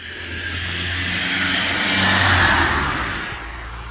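A car driving past on the street: engine hum and tyre noise swell to a peak about two and a half seconds in, then fade away.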